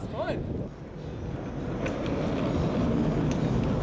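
A short burst of a voice at the start, then steady outdoor street ambience: a low rumble of wind and distant traffic that slowly grows louder.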